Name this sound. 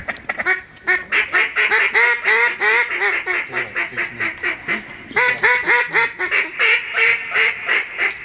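duck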